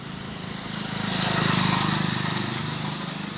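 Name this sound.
motor vehicle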